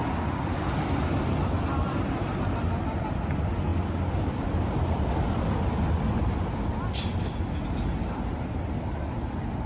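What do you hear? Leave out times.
Road traffic on a city street: cars passing one after another, engine and tyre noise swelling and fading as each goes by.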